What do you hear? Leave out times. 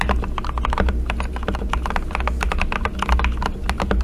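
Steady, continuous typing on a RK68 Plus mechanical keyboard fitted with lubed Gateron Yellow linear switches, XDA-profile keycaps and foam-dampened case: a rapid stream of muted keystroke clicks.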